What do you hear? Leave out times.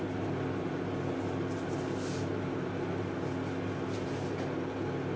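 Steady low hum with fan-like noise from kitchen appliances, holding an even level.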